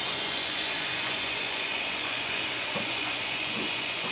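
Steady, faint hiss of background noise; the soldering of the circuit-board joints makes no distinct sound of its own.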